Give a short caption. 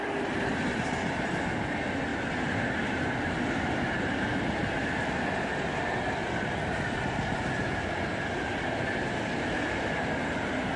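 Freight train passing close at speed.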